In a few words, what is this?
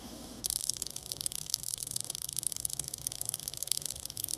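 toy cockroach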